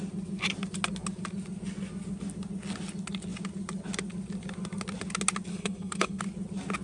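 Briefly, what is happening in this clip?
Knife blade scraping gel off a peeled aloe vera leaf in repeated short strokes.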